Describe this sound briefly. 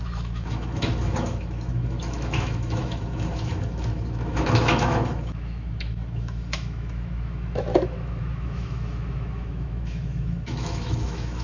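Kitchen tap running into a stainless-steel sink, with louder splashes several times as water is caught in the hands for rinsing, and a few small clicks and knocks.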